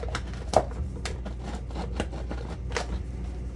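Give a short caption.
Irregular crinkling, rustling and small clicks of a thin liner sheet being wrapped and pressed into a stainless steel cake ring by gloved hands.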